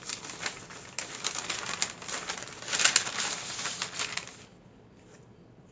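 Paper rustling and crinkling as a printed paper bag is opened and the papers inside are pulled out, loudest a little past two and a half seconds in; the handling stops about four and a half seconds in.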